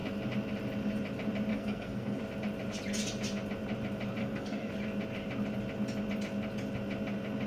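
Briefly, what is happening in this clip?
Steady mechanical buzzing hum of a small running machine, a low drone with a fast, even rattle over it.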